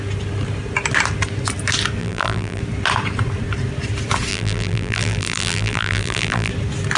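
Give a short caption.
Hands handling a foam RC plane and pressing a small plastic-wrapped LiPo battery onto its fuselage: scattered clicks, crinkles and rustles.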